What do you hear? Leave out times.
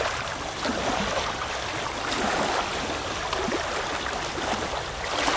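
Ocean surf: waves breaking and washing up a beach.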